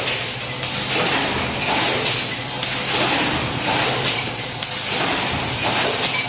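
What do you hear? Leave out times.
Automated multi-station stamping press line running: a steady machine hum with frequent metallic clanks and clinks as the dies cycle and sheet-metal blanks are moved between stations.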